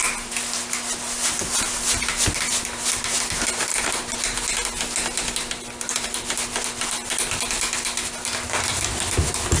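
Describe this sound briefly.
Quick, irregular metal clicks and taps as a lathe's quick-change tool post and its slides are handled and moved by hand, over a faint steady hum.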